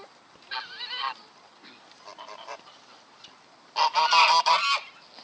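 Domestic goose honking: a short call about half a second in, then a louder run of honks lasting about a second, starting about three and a half seconds in.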